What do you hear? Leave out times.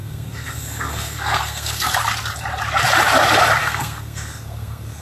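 A dog swimming in a garden pond.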